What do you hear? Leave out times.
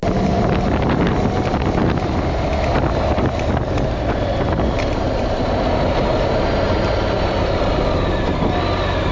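Honda NC750's parallel-twin engine running under way on the road.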